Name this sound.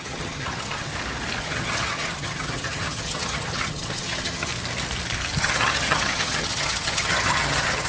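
running water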